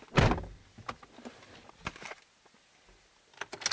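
A car door shuts with a heavy thump about half a second in, followed by a few light clicks and rustles inside the cabin. Right at the end, as the ignition is switched on, a steady dashboard warning chime begins.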